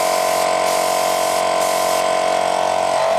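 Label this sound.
airbrush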